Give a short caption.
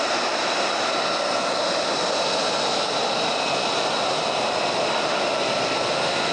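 Lockheed Martin F-22 Raptor's twin Pratt & Whitney F119 turbofan engines running at taxi power: a loud, steady jet roar with high-pitched whine tones.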